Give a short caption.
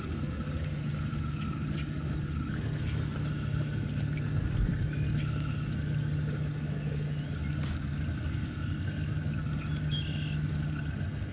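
Knocks and thumps from someone moving about in an aluminium fishing boat.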